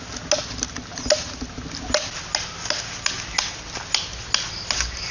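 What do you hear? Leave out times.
Large knife chopping into a raw goat head.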